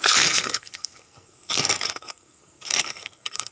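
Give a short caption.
Scattered clicks and rustling handling noise.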